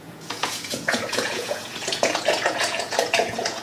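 Cold water being poured into a plastic blender jar of yogurt, splashing steadily from about half a second in.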